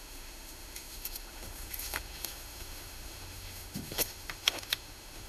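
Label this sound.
handling noise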